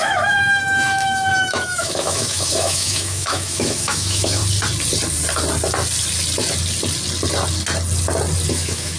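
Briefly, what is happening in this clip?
Sliced onions sizzling in hot oil in a black wok, stirred with a metal ladle that clicks and scrapes against the pan many times.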